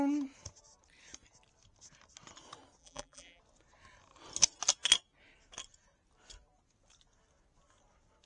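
The tail of a man's loud, drawn-out voice cuts off half a second in. It is followed by faint clicks and rustles from a small handheld camera being handled right at its microphone, with a sharper run of clicks about five seconds in.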